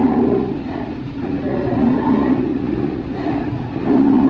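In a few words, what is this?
creature call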